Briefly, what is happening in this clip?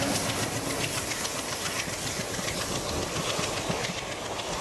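A WDM-2 diesel-electric locomotive.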